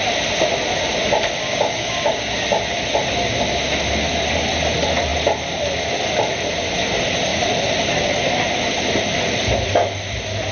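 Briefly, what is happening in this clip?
Gas wok burner running under a wok, a steady loud rushing hiss, with scattered light clinks of kitchen utensils over it.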